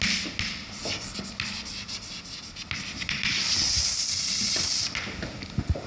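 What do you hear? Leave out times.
Chalk writing on a blackboard: scattered sharp taps and short scratches as the chalk strikes and drags across the board.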